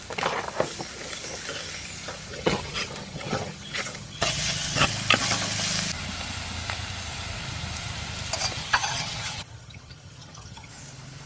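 Food frying in hot oil in a cooking pan while it is stirred, with the scrape and knock of a ladle against the pan. The sizzle suddenly gets louder about four seconds in, eases back, and dies down near the end.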